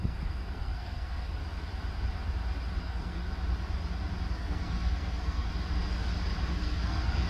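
Diesel freight locomotive approaching slowly, its engine a steady low drone that grows gradually louder.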